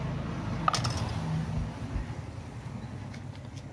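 A spoon clinks once against an aluminium pot about a second in, over a steady low street hum.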